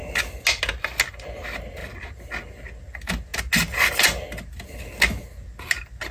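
Scattered light clicks and taps of a wooden ramrod with a brass tip being worked into the thimbles and ramrod channel of a flintlock rifle stock. Its fit is being tested against thimble screws that reach slightly too far into the channel.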